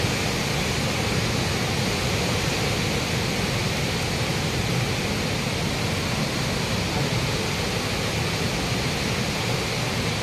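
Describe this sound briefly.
River in flood, fast water rushing past in a steady, unbroken rush of noise.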